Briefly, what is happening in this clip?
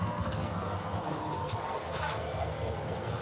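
London Underground battery locomotive running sound, played through the small speaker of an OO-gauge model's LokSound V5 DCC sound decoder from recordings of the real locomotive L44, as the model moves along the track. A steady low hum.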